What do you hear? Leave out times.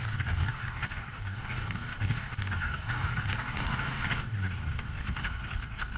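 Small engine of a radio-controlled model car driving across grass, its pitch repeatedly rising and falling as the throttle changes.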